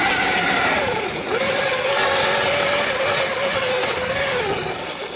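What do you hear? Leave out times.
Electric dirt bike's motor whining under throttle over a steady rushing noise.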